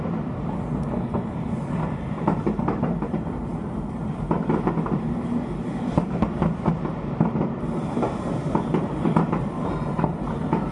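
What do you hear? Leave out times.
Fireworks display: aerial shells bursting in a continuous barrage of rapid pops and crackles over a steady low rumble.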